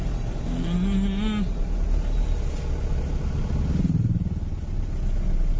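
Steady low rumble of a car heard from inside its cabin while it waits at a traffic signal in a jam, with a brief voice about a second in and a louder low swell around four seconds in.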